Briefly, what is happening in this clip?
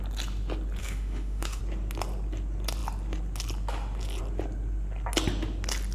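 A person biting and chewing crunchy Indian street snacks: many short crunches and crackles.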